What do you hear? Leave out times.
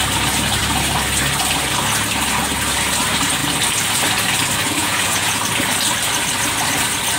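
Steady rush of running water, even and unbroken.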